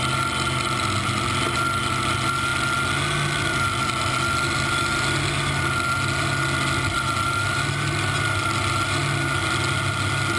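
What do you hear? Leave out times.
Supercharged V8 engine of a modified-class pulling tractor idling steadily at close range, with a steady high whine over the rumble.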